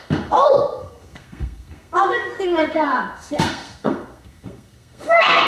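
Nerf foam-dart blasters firing: short sharp snaps, the loudest about three seconds in, among children's excited shouts.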